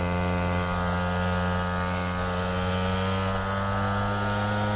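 Gas pocket bike's small engine running hard at steady high revs while riding, loud, its pitch creeping slowly upward as it holds the throttle.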